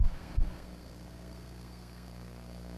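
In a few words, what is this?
mains hum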